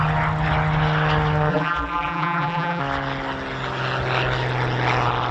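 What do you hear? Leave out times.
Single-engine aerobatic propeller plane at full power making a low, fast pass.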